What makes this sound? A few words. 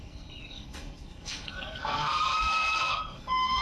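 goose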